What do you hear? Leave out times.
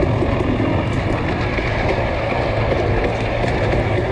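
Off-road dirt bike engine revving in about a dozen short bursts as the rider opens and closes the throttle, over steady wind and riding noise.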